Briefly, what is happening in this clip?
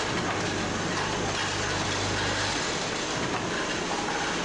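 Automated parts-handling machinery running: a continuous, loud clatter and rattle of conveyor and metal parts.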